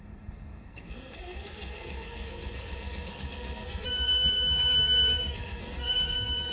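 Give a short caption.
Electric multiple unit standing at a platform.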